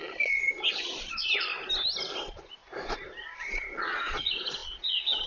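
Songbirds singing and chirping, many short notes with quick rising and falling pitch slides.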